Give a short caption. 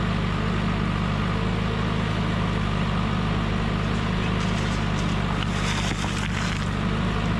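JCB backhoe loader's diesel engine running steadily as the backhoe digs earth and rock.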